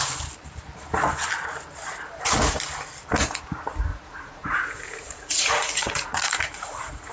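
Plastic shopping bags and clothes being handled, in irregular rustling, crinkling bursts, with a couple of sharp clicks about two and a half seconds in.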